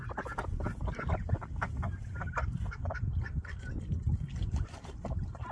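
Domestic ducks splashing and dabbling in a shallow plastic pond: frequent short splashes and water sloshing, with a few brief quacks.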